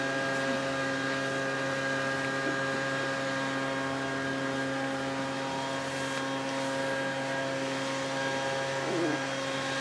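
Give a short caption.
A steady hum at one unchanging pitch.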